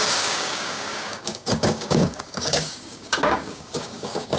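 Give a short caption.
A large cardboard box being handled and opened: cardboard scraping and rustling against itself and the desk, with frequent knocks and taps as the box is turned and tipped over.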